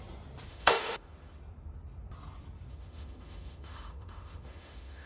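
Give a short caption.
Sheet aluminium and an aluminium tube being handled on a concrete floor.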